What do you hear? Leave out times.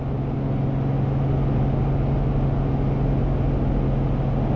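Robinson R44 Raven II helicopter heard from inside the cabin at a hover.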